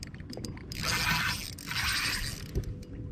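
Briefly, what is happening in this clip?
Spinning reel working against a hooked bass being fought to the boat.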